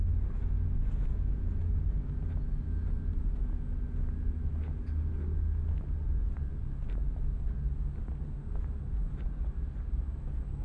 UAM Campus UAM Morasko - buzz around the campus
(binaural)
soundwalk around the campus of the UAM. the area is packed with various power generators and transformers. it's impossible to find a place around the campus where one doesn't hear the electric buzz of machinery and power circuits. a raft from one mass of drone into another. around 3:30 i'm walking by a bunch of trees. the rustle of leaves pierces through the electric rumble.